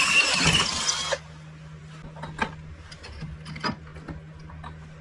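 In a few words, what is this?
power tool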